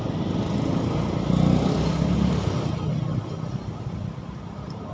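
A motor vehicle's engine passing by, growing louder to a peak about two seconds in and then fading.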